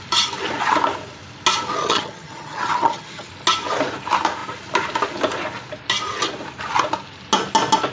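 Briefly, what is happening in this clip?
Metal spatula repeatedly scraping and clattering against an aluminium pot as cauliflower and potatoes are stir-fried in the spice masala, over a steady sizzle of frying.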